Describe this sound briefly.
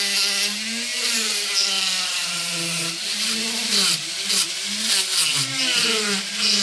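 Handheld rotary tool spinning a small green abrasive wheel against the steel parts of a pocket knife, polishing off rust.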